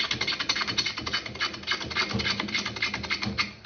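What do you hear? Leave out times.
Gouge cutting a spinning willow bowl blank on an Omega Stubby wood lathe: a steady scraping cut with small irregular ticks.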